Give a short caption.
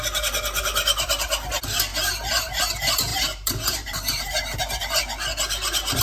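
A metal balloon whisk beating a milky sauce in a saucepan, in quick, steady scraping strokes against the pan for most of the time.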